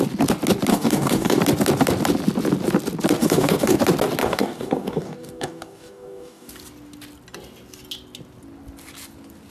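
Dry, crusty bread crunching and crackling in quick, dense strokes for about five seconds, then a few scattered clicks.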